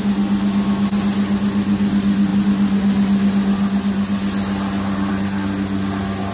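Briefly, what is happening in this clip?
Steady high-pitched drone of insects singing outdoors.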